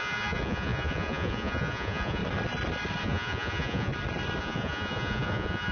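Car horn held down in one long unbroken blast, over the engine and road rumble of a moving car.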